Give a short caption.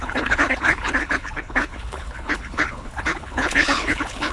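A group of ducks quacking, many short calls overlapping with no pause.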